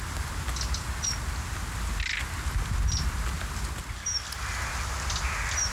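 Birds calling over a low wind rumble: short high chirps every one to two seconds, with one harsher call about one and a half seconds in.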